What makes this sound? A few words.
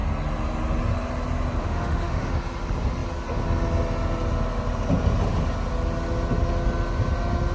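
diesel engine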